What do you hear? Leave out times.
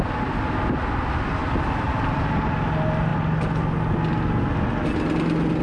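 Kaabo Mantis electric scooter riding along: steady wind and tyre rumble with a faint motor whine that comes and goes.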